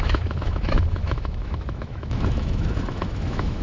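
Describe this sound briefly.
Wind rumbling on the microphone while riding a Brompton folding bike.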